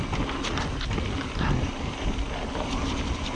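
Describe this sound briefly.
Trek Fuel EX 9.8 29 mountain bike riding a dirt trail: a steady rush of wind on the microphone and tyre noise, broken by frequent short rattles and knocks from the bike over rough ground.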